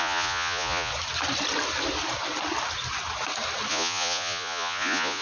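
Steady rain with scattered drips, and grain feed poured from a plastic scoop into a basin of water, splashing and pattering, about three and a half seconds in.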